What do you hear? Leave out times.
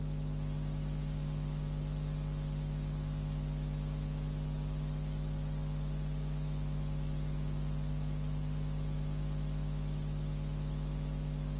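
Steady low electrical mains hum with a faint hiss behind it, unchanging, with no other sound.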